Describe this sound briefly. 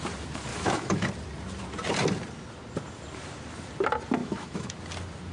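Irregular knocks and clatter of wooden fence boards being handled and fitted during a fence repair.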